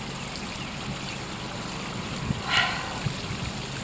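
Steady outdoor background hiss, broken about three-quarters of the way through by one short, pitched sound that is the loudest moment.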